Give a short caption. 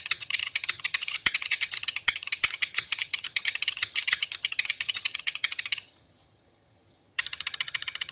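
Rapid, continuous typing on a Sunset80 mechanical keyboard with a polycarbonate plate, full foam dampening, stock unlubed Rama Duck switches and CRP C64 keycaps: a dense run of keystroke clacks.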